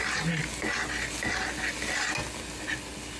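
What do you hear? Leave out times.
Vegetables stir-frying in sauce in a wok with a steady low sizzle.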